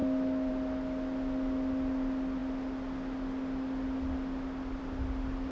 Sound effects > Other mechanisms, engines, machines
250712 01h02 Esperaza Church bell - MKE600
Subject : Esperaza chuch bell recorded from the bin area. A high quality snippet from a longer recording. Sennheiser MKE600 with stock windcover P48, no filter. Weather : Clear sky, little wind. Processing : Trimmed in Audacity.
11260, 2025, Aude, bell, chuch, church-bell, Esperaza, FR-AV2, Hypercardioid, Juillet, July, MKE-600, MKE600, ring, Sennheiser, Shotgun-mic, Shotgun-microphone, Single-mic-mono, Tascam